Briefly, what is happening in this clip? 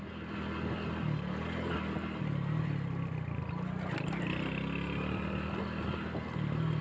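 Small motorcycle engine running under way, heard from the rider's seat.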